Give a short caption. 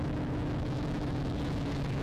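FPV aircraft's electric motors and propellers running steadily in flight, heard up close through the onboard camera's microphone with air rushing past.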